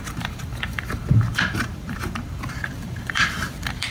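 Scattered light plastic clicks and taps as the cap and spool of a Homelite string-trimmer head are handled and fitted together, with the nylon line rubbing against them. The sharpest clicks come about one and a half seconds in and about three and a half seconds in.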